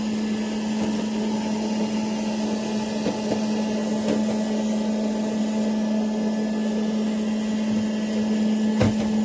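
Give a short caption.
SUPRA VCS-4093 robot vacuum cleaner running in auto-clean mode.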